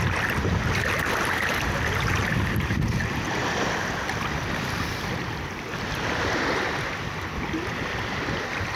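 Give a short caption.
Shallow seawater swishing and splashing around wading legs.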